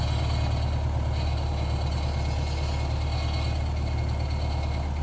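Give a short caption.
Kubota M9000 tractor's four-cylinder diesel engine running steadily while its front loader pushes a pickup truck.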